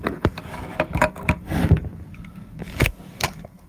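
Handling noise from a metal lens mount adapter being picked up and moved over paper packaging: a run of sharp clicks and light knocks at irregular intervals, with some rustling between.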